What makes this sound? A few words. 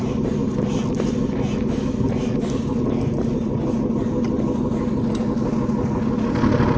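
boat engine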